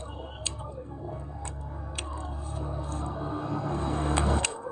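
Close-miked chewing of boiled chicken: wet, squishy mouth sounds with a few light clicks, growing louder and then stopping abruptly about four and a half seconds in.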